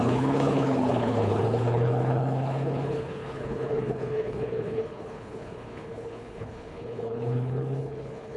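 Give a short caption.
Supercharged V8 of a 2010 Ford Mustang Shelby GT500 revving hard under acceleration.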